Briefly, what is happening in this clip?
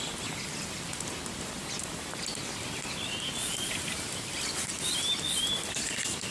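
Campfire crackling, with sharp snaps and pops over a steady hiss.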